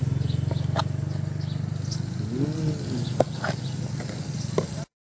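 A motorbike engine running steadily, fading away over the first three seconds. A few light clinks of a spoon against a ceramic bowl as batter is ladled, and all sound cuts off abruptly about five seconds in.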